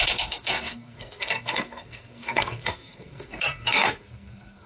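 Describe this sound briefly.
A metal spoon scraping and clinking against a glass bowl and a metal kettle as soft palm sugar is scooped out. The sounds come as half a dozen short groups of clinks and scrapes with quiet gaps between them.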